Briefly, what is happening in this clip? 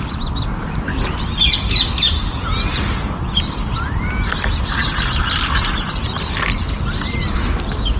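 Several wild birds singing and calling, with short chirps and whistles throughout, over a steady low rumble.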